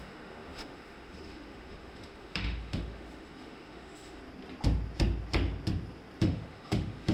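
Heavy knocks of hammer blows on the wooden panels of a flat-pack wardrobe being assembled. There are a few single blows at first, then a fast run of about three a second from about halfway through.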